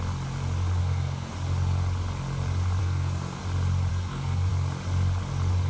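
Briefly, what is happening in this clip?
The two piston engines of a twin-engine light aircraft idling on the ground, propellers turning.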